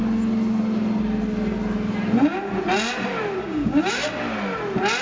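Lexus LFA's 4.8-litre 1LR-GUE V10 running at a steady speed, then revved three times in quick blips, its pitch rising and falling with each.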